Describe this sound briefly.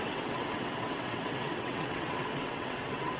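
A steel bar induction heating line runs with steady industrial noise, a constant rushing sound with a few thin, steady high tones on top.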